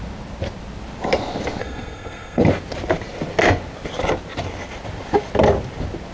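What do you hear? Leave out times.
Knocks and clatter of a mount-board cutter's aluminium rail and the stiff mount card being handled.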